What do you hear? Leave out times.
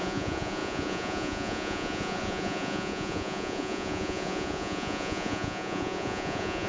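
Xintech CNC wood router running, its spindle and dust extraction giving a steady machine whine over a rushing noise.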